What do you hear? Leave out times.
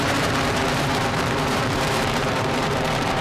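The Falcon 9 first stage's nine Merlin engines firing at liftoff and through the first climb: a loud, steady rush of rocket noise.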